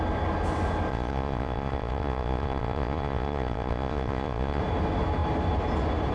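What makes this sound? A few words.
train horn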